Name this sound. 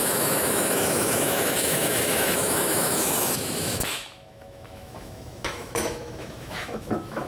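torch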